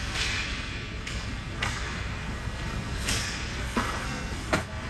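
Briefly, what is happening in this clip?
Ice hockey play: about eight sharp clacks of sticks and puck on the ice, each ringing briefly in the rink, over a steady scrape of skates on ice.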